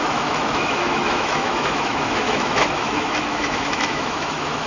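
Steady vehicle rumble and road noise, with a few light clicks.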